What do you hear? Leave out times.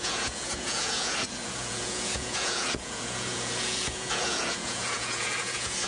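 Aqua Pro Vac hot-water carpet extractor running, its clear upholstery tool drawn over a cloth car seat: a steady vacuum hiss with rough slurping strokes as shampoo water is sucked out of the fabric. A low hum cuts in and out several times.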